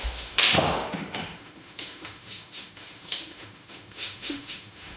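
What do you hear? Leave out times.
Handling noise as a corrugated plastic hose is fitted between a cloth dust bag and a drywall sander: the fabric rustles and the hose and plastic fittings give scattered clicks and knocks.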